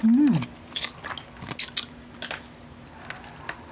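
Crab being eaten: sharp clicks and cracks of shell being broken open and chewed, scattered irregularly. A short hummed vocal sound that rises and falls comes near the start.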